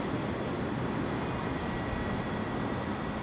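Steady noise of process machinery running: pumps and plant equipment, with a faint constant high whine.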